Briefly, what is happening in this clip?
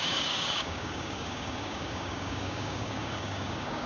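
Outdoor roadway sound of running vehicle engines and traffic noise, its character shifting abruptly several times.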